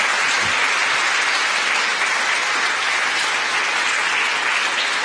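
A large audience applauding, many hands clapping in a steady, even wash of sound.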